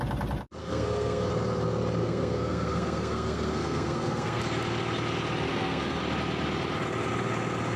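Fishing boat's engine running steadily with a low drone. The sound drops out for a moment about half a second in, then the drone carries on unchanged.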